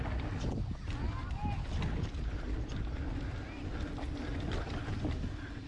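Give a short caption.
Wind buffeting a mountain biker's camera microphone and tyres rumbling over a dry dirt trail on a fast descent, with frequent knocks and rattles from the bike as it hits bumps.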